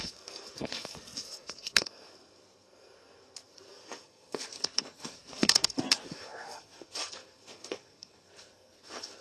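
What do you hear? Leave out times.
Irregular knocks, clicks and rustling from something being handled and moved about at close range.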